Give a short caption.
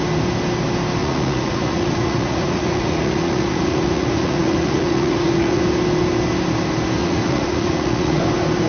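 Komo VR510 Fusion 5-axis CNC router running: a steady machine hum with a constant mid-pitched whine that holds unchanged.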